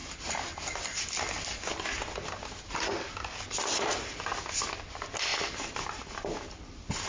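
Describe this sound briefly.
Hands cleaning a hammer drill: scattered clicks, rubbing and handling noises.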